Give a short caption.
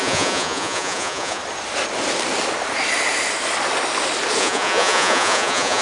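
Surf washing on a sandy beach.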